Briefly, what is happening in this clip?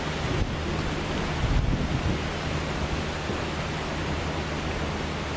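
Tsunami floodwater rushing and churning through a street, a loud, steady wash of water noise.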